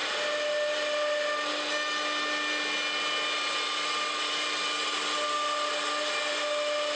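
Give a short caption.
Four-spindle CNC router cutting grooves into a particleboard panel: the spindle runs with a steady whine over a loud, rushing cutting noise.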